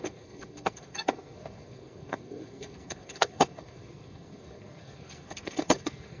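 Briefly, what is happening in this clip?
Scattered clicks and metallic clinks of hand tools working on a scooter's plastic body panels as the side fairing screws are undone.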